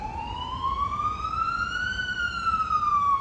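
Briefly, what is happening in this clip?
Emergency vehicle siren in a slow wail.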